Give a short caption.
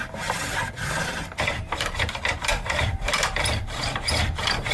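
Amber being bored with a hand-powered bow drill.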